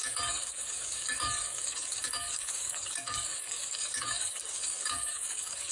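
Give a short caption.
Butter sizzling in a stainless steel frying pan while a metal spoon bastes a steak.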